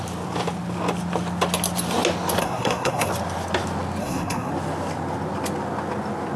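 Light metallic clicks and taps of a spring-wire retaining clip being worked onto the boost pipe's connection at the turbo, with one sharper click about two seconds in.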